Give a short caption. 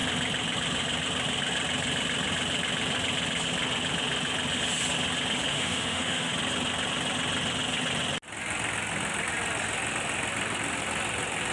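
Kubota D1402 diesel engine of a Kubota L1-215 compact tractor idling steadily.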